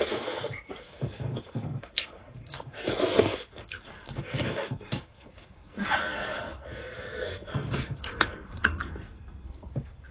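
Close-miked eating with the hands: chewing and lip-smacking clicks, with about four noisy breaths drawn through the mouth, each roughly a second long.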